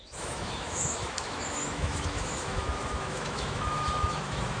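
Outdoor ambience: an irregular low rumble with a few faint bird chirps and short high whistled notes.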